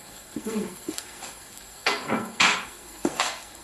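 Mouth sounds of someone tasting hot food: a light click and a short hum, then three short breathy puffs.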